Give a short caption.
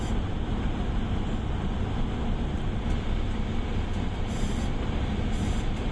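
Steady engine and tyre rumble inside a bus cabin driving through a road tunnel, with a few faint, brief ticks now and then.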